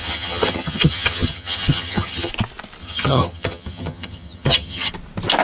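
Scattered sharp knocks and clicks of hand tools being picked up and set against the roof flashing, the loudest two near the end, with a brief murmured voice about halfway through.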